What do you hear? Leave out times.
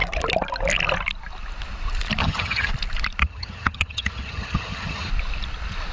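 Pond water splashing, sloshing and gurgling right at the microphone as a swimmer in an inner tube paddles, the microphone held at and partly under the surface.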